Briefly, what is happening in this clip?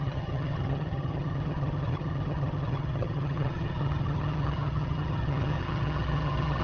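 Suzuki Gixxer's single-cylinder engine running steadily at low speed, heard from the rider's seat while riding a dirt track.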